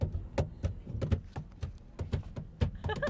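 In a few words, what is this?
clapping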